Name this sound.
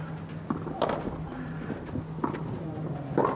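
tennis ball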